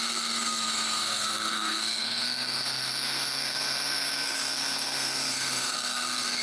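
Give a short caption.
Angle grinder with an abrasive cutting disc running hard against the steel shell of a refrigerator compressor, cutting it open.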